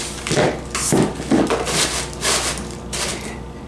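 Tissue paper crinkling and rustling as it is handled and folded over a basket stuffed with paper shred, in a run of short bursts that die down near the end.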